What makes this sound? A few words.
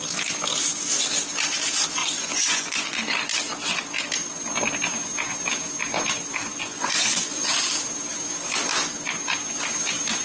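CD-ROM drive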